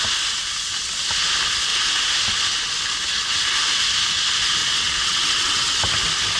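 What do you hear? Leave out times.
Snowboard sliding and carving down a groomed slope.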